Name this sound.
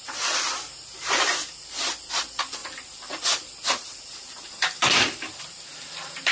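rustling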